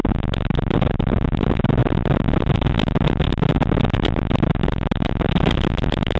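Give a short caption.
Rally car's engine running hard at speed, heard from inside the cabin, its pitch rising and falling with the throttle and gear changes, over a steady din of tyres on gravel with stones clattering against the underbody.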